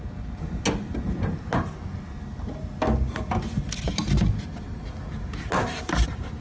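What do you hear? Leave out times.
Scattered knocks, clicks and rubbing from a phone being handled and moved about while being set in place.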